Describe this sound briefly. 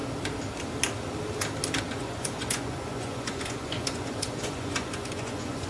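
Irregular small clicks and ticks from handling a needle-tipped plastic flux bottle, over a steady low hum.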